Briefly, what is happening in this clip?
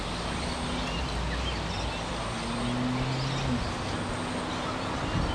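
Outdoor backyard ambience.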